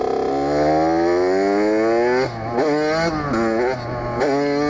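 Kawasaki KX80 80cc two-stroke dirt bike engine accelerating in one long rising rev for about two seconds. The revs then drop and swing up and down in several short blips as the rider works the throttle.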